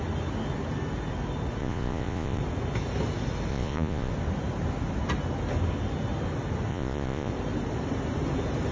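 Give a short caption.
Steady workshop machinery noise, an even hum without clear pitch, with a few sharp clicks.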